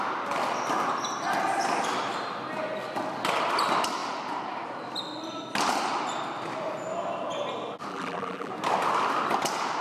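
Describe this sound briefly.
Racquetball rally.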